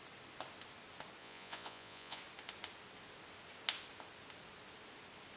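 About a dozen light clicks and taps at an irregular pace, with one sharper click about three and a half seconds in.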